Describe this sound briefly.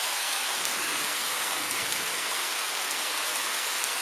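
Heavy thunderstorm rain pouring onto pavement and lawn: a steady hiss, with a few sharper drop hits standing out.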